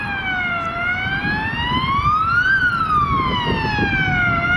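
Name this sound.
ambulance siren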